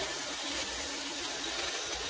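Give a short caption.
Pole hedge trimmer running steadily, its cutter bar trimming an overgrown shrub.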